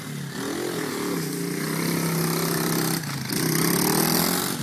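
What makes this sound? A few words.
dirt bike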